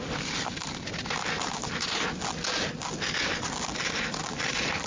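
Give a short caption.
Hands crumbling packed blocks of dry sandy grit and letting it pour through the fingers: a run of irregular gritty crunches and sifting, pattering trickles of falling grains.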